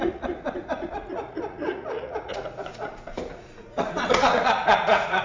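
Two men laughing heartily together. The laughter eases off briefly, then breaks out louder again about three and a half seconds in.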